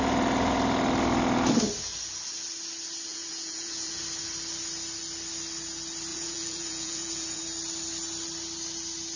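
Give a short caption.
Twin-cylinder air compressor pump running.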